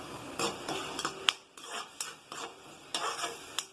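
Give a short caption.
Slotted metal spoon stirring and scraping in a metal kadai while ground onion-tomato masala fries in hot oil with garlic paste.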